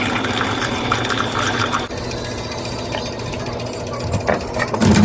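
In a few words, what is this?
coffee maker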